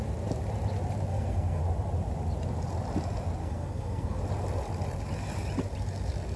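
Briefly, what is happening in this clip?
Steady low wind rumble on the microphone.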